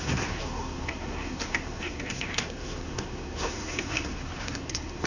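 Small scattered clicks and ticks of thin brass picture wire being worked into a knot at a metal screw eye with needle-nose pliers, over a steady low hum.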